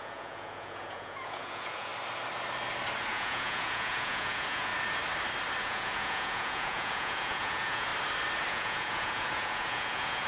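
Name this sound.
engine room machinery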